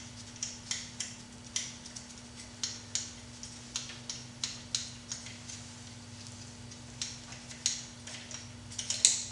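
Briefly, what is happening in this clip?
Hand ratchet clicking in short uneven runs while bolts are backed out of an Audi B5 S4 engine's crankshaft pulley (vibration damper).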